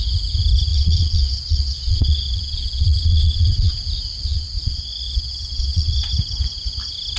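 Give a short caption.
Steady high-pitched insect chorus with a pulsing, chirping lower band.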